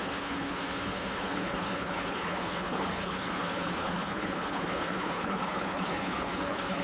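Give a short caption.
The diesel engine of a long-reach Samsung excavator running steadily, heard from inside its cab.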